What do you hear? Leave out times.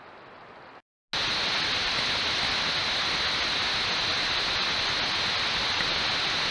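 Steady, loud static hiss from a trail camera's own microphone and recording circuit.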